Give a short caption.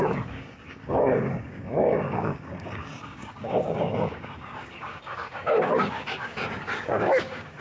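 Dogs play-fighting and barking and growling.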